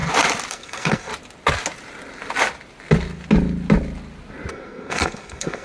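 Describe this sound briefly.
Footsteps crunching and knocking over loose boards, broken board sheets and rubble on a wooden hut floor: irregular sharp cracks and knocks.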